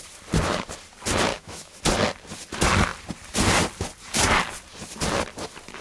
Foot steps in snow
footsteps, walking, snow, steps, Foot